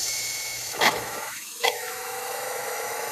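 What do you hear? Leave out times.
Insignia portable DVD player's disc drive reading a newly loaded disc.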